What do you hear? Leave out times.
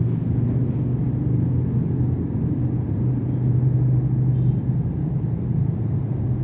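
Panasonic F-EY1511 ceiling fan running steadily at speed: a constant low motor hum with the rush of air from its turning blades.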